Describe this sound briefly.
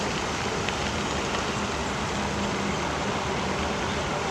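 A steady, even roar of outdoor background noise with a faint low hum and no distinct events.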